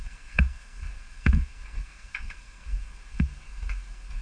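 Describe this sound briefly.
SMG-8 gas blowback airsoft submachine gun firing single shots.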